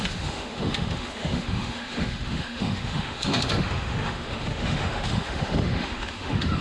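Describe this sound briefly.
A Trek Fuel EX 8 full-suspension mountain bike riding a dirt trail.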